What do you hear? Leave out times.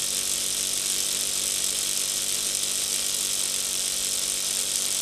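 Small battery-powered pen-style pet trimmer running with a steady buzz, worked over a dog's paw and nail.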